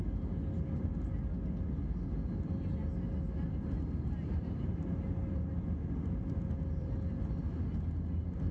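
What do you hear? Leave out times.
Airbus A320 cabin noise heard from a seat behind the wing while taxiing: a steady, even low rumble of the engines at low thrust and the airframe rolling, with a faint steady hum above it and no spool-up.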